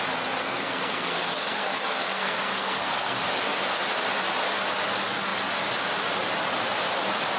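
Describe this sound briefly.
Wind and sea noise.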